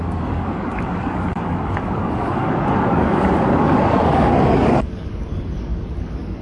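Street traffic noise: a passing vehicle's sound swells louder over several seconds, then cuts off suddenly about four and a half seconds in, leaving quieter street background.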